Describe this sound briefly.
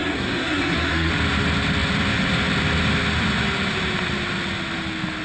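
Yamaha snowmobile engine running while riding, its pitch rising and falling with the throttle.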